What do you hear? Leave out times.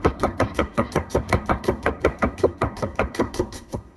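Kitchen knife slicing a red onion into thin slices on a cutting board.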